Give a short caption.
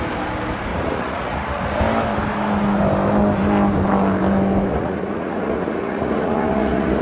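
Historic racing cars' engines passing one after another through a corner, with a string of engine notes dropping off and climbing again as the drivers lift, change gear and accelerate.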